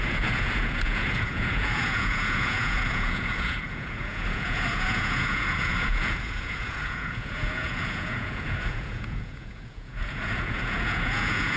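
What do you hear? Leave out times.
Steady rush of wind over a GoPro's microphone together with the hiss and scrape of skis sliding and carving on packed snow during a fast downhill run.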